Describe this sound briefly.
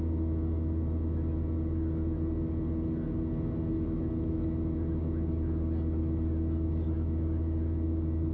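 Cabin noise of a Boeing 737-700 climbing, heard inside the cabin: the CFM56-7B turbofans' steady drone, a deep rumble with several steady humming tones over it, holding constant thrust.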